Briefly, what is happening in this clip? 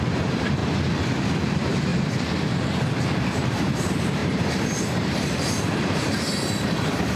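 Cars of a manifest freight train rolling steadily past close by: steel wheels clattering over the rail.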